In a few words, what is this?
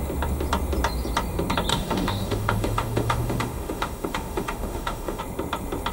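lathe handwheel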